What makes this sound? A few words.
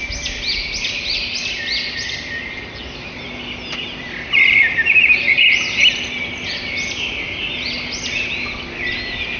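bird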